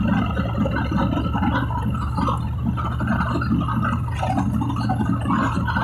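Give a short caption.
City bus engine running with a steady low hum, heard from inside the passenger cabin, under an uneven hiss of road and traffic noise.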